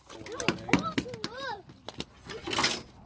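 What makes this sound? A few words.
voice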